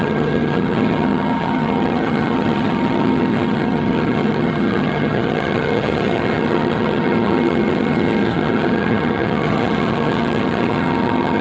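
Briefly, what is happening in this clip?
Red chilli powder grinding plant machinery running: a loud, steady mechanical drone with a constant hum of several tones.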